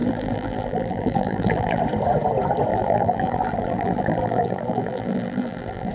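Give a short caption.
Steady, muffled underwater water noise on a scuba dive, gurgling and faintly crackling, with most of the sound low in pitch.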